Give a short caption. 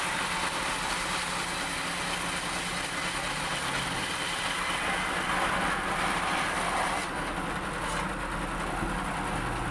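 Wooden-framed band saw running.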